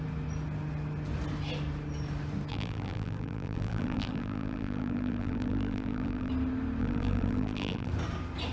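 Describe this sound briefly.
Single-deck bus heard from inside the passenger cabin while driving. The engine note steps up and down several times, with scattered short rattles and clicks from the interior fittings.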